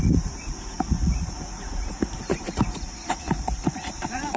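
Cricket bowler's run-up footsteps on a dry, hard pitch: a quickening series of knocks. A single sharp crack comes near the end.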